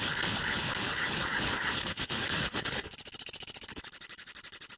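Max/MSP sfplay~ object playing the anton.aif sample backwards and then sped up many times over, its playback speed changed with a number box: a dense, hissy garble for about three seconds, then a fast, even stutter that shifts in pitch about a second later.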